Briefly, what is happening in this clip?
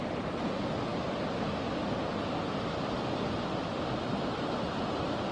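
Muddy floodwater in a swollen river, rushing steadily.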